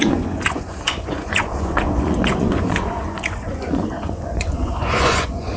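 A person chewing a mouthful of rice and fish curry close to the microphone, with many sharp mouth clicks and smacks. Near the end there is a short rustle.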